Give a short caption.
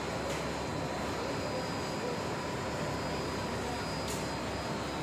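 Spindleless rotary veneer peeling lathe with two electric motors running, a loud steady mechanical noise with a thin constant whine.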